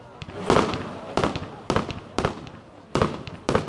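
Fireworks display: aerial shells bursting as a series of sharp bangs, about six in four seconds at uneven spacing, each with a short echoing tail.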